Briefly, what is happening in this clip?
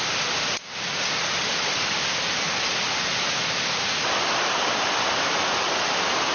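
Steady rushing of a shallow rocky rainforest stream with small cascades.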